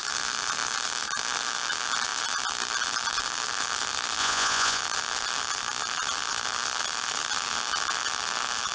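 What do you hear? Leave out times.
Gas-shielded MIG welding arc from a Chicago Electric MIG 170 with an HTP torch, running a bead on 3/16-inch steel plate.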